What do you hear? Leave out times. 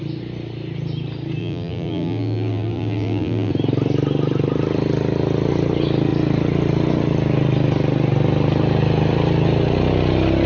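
Small step-through motorcycle engine working hard up a steep dirt slope, growing steadily louder as it approaches.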